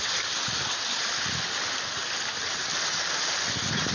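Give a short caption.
Water rushing and splashing along a sailboat's hull as it moves through choppy water.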